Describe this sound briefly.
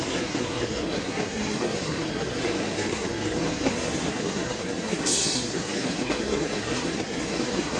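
Intermodal freight train rolling steadily past: a continuous rumble of steel wheels on rail with clickety-clack over the rail joints.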